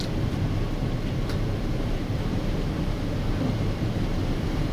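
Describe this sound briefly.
Steady cabin noise of a Boeing 777-200ER in flight, heard at a window seat beside its Pratt & Whitney PW4090 engine: a deep, even rumble of airflow and engine with a faint steady hum.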